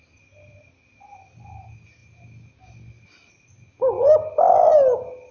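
Spotted dove cooing: one loud two-part coo about three and a half seconds in, its pitch gliding and the last note held, after a few faint soft notes.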